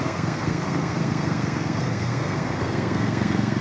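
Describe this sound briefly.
A stream's water pouring over a small concrete ledge into a pool below.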